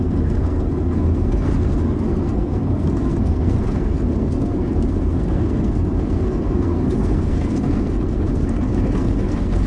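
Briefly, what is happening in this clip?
Steady engine and tyre drone inside the cabin of a car towing a caravan.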